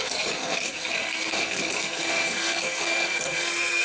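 Electric hand whisk running steadily at a constant speed, beating egg yolks in a bowl, with the beaters clicking and rattling against the bowl.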